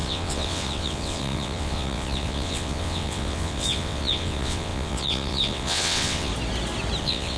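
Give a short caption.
Baby chicks in a store brooder peeping: many short, high, falling chirps overlapping over a steady low hum.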